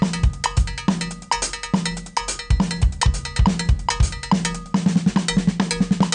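Drum kit groove with paradiddle sticking spread across snare, toms, cymbals and bass drum, over a steady metronome click about twice a second. In the last second and a half it breaks into a fast fill of rapid strokes on the drums.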